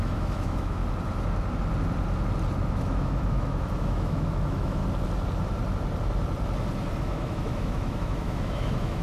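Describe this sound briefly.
Moving tour boat: dense, steady rumble of the boat's engine, water rushing past the hull and wind buffeting the microphone.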